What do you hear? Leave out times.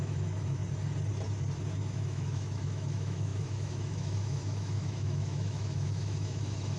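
A steady low machine hum.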